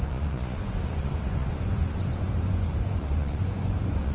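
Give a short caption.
Steady low outdoor rumble, with a few faint ticks higher up.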